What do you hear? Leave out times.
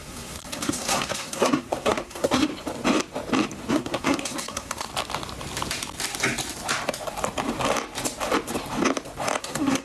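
Close-up biting and chewing of a slab of chalk: a continuous dense crunching and crackling in a steady chewing rhythm.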